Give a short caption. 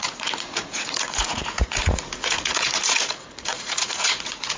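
Plastic wrapping and foil trading-card packs crinkling and being torn open by hand, in three long stretches of rustling with short pauses between.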